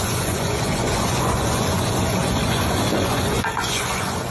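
Fried macaroni being stirred and turned in a wok with a spatula over a steady sizzle, with two sharp clicks of the utensil near the end.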